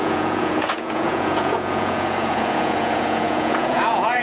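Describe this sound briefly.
Kubota mini excavator's diesel engine running steadily under load, with several sharp knocks as the bucket digs and scrapes through rocky soil.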